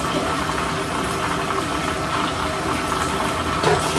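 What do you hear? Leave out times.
Chicken drumsticks frying in hot corn oil: a steady sizzle with a few sharp pops.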